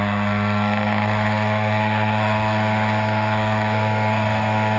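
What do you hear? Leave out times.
Engine of a radio-controlled Extra 330 aerobatic plane running steadily, heard from a camera mounted on its wing with air rushing past.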